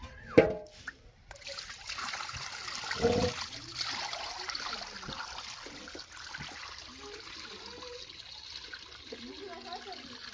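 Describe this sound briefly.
Water dripping and splashing in a metal pot as hands stir and scoop small wild pistachio fruits to wash them.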